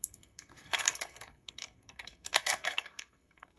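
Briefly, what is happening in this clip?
Small clicks and taps of pens and plastic being handled on a desk, in short clusters.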